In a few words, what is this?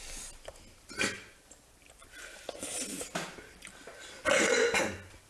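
cough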